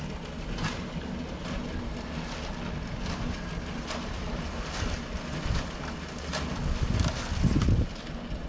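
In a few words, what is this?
wind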